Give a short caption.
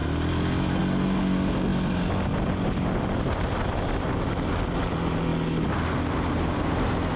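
Fantic Caballero 500 scrambler's single-cylinder engine pulling away.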